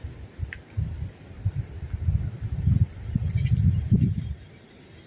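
Dull footsteps and handling bumps of someone climbing a wet stone path, the strongest about four seconds in. Faint high bird chirps in the background.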